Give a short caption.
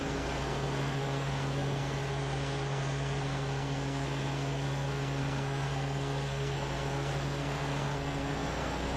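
Toro Z-Master 4000 zero-turn mower's engine running at a steady speed with the blades cutting grass, a constant drone with a whirring hiss over it.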